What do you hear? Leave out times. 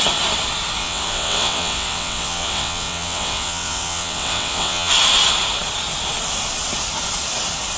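Handheld upholstery steamer hissing steadily as it blows steam onto a boat-seat cover to heat the material and shrink out a wrinkle.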